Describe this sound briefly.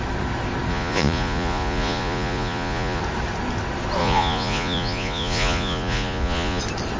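Steady low wind and water noise on an open boat.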